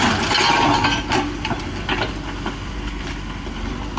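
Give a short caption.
Compact excavator's diesel engine running steadily during demolition, with irregular crashes and clatter of breaking timber and sheet metal.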